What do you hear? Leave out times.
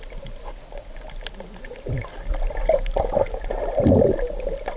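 Muffled water sloshing and gurgling heard through an underwater camera's housing during a night dive, with a couple of sharp clicks.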